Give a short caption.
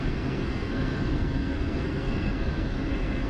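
Intermodal freight train's cars, loaded with highway trailers and containers, rolling past at a grade crossing, their steel wheels running on the rails in a loud, steady noise.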